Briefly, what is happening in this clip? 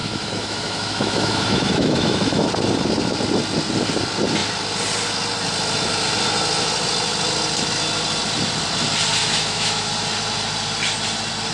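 Kubota tracked combine harvester's diesel engine running.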